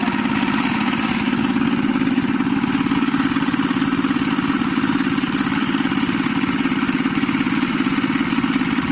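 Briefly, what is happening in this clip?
The single-cylinder diesel engine of a walking (two-wheel) tractor, just started and running steadily.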